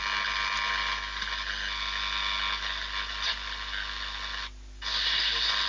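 HMV Sprite transistor radio's speaker giving a steady hiss with faint whistles and no programme, with a crackle about three seconds in and the sound cutting out completely for a moment about four and a half seconds in: the output is dropping out, which the repairer thinks is his thumb touching something in the set.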